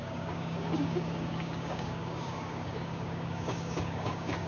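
Shop room tone: a steady low hum, with a few faint clicks and rustles.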